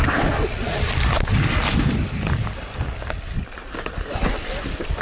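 Mountain bike rolling fast down a rough dirt trail: steady tyre rumble and grass brushing against the bike, broken by irregular knocks and rattles as it hits bumps and rocks. Louder in the first half, easing off a little after about three seconds.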